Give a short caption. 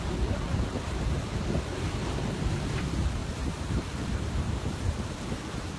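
Steady rushing noise of surf churning and wind on the microphone where a stream of lava pours into the sea, with a few low thumps.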